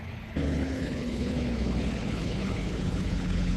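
Heavy truck engine running steadily as vehicles drive through floodwater, its pitch sinking slightly, over a low rumble and a steady hiss. The sound cuts in suddenly under half a second in, louder than the vehicle and street noise before it.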